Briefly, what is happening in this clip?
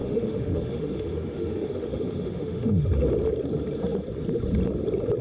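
Muffled underwater sound: a steady, dull low rumble with gurgling, and a few short falling tones.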